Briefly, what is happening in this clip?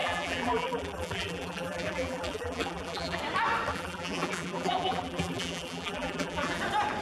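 Live pitch sound of a football match: players shouting to each other over the steady hum of the ground, with the short thuds of the ball being kicked.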